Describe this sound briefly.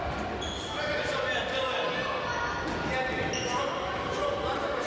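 Youth futsal game in a large echoing sports hall: children and coaches shouting almost without a break, over the thuds of the ball being kicked and bouncing on the court.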